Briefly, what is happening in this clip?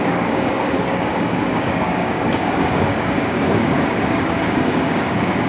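Running sound inside a JR 205 series electric multiple unit motor car at speed: a steady rumble of wheels on rail with a faint traction-motor whine, and a few light clicks.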